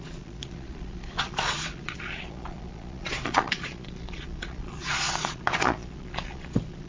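Pages of a hardcover picture book being opened and turned by hand: a few faint paper swishes and light taps over a low steady hum.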